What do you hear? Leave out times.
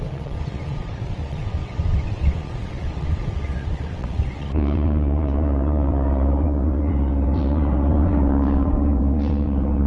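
Open-air noise with low wind rumble on the microphone.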